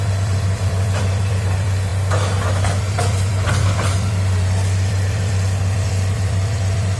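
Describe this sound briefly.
Hitachi crawler excavator's diesel engine running steadily as the machine tracks slowly over cleared ground.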